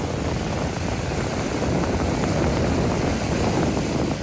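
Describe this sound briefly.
Wind buffeting the microphone in a loud, steady rumble, over the wash of small surf breaking along the shore.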